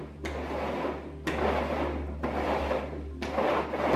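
Upturned bowls slid and shuffled across a wooden tabletop: a scraping rub that comes in swishes about once a second, over a steady low hum.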